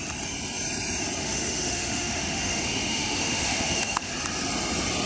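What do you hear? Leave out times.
Model jet turbine engine of a crashed RC Yak-130, still running after the crash: a steady rushing roar with a high whine and wavering tones, growing steadily louder.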